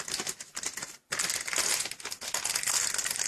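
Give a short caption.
Plastic packaging crinkling and rustling as parts are unwrapped by hand.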